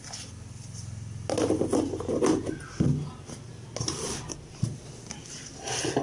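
Plastic lid being handled and fitted onto a plastic food container: a string of irregular clicks, knocks and rustles. A low steady hum underneath stops about three seconds in.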